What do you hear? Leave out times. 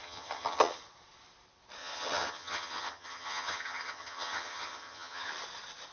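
Cardboard shipping box being cut and torn apart in a string of loud, sharp rips and cracks.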